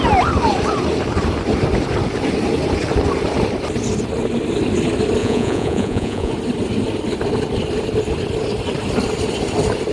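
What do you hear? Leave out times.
Steady low rumble of vehicles running.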